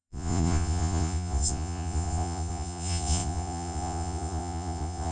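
A vehicle's engine runs steadily, heard as a low, even rumble from inside the vehicle.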